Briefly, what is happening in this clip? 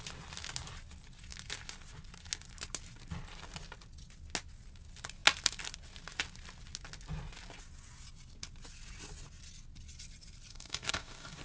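Gym chalk being crushed and crumbled by hand: crisp crunching of chalk chunks breaking.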